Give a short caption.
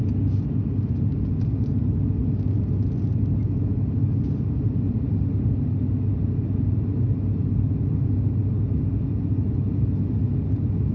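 Airliner cabin noise in flight: a steady low rumble of the engines and airflow, heard from inside the cabin.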